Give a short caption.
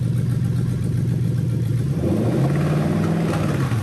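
Toyota 1UZ-FE VVT-i 4.0-litre V8 running steadily.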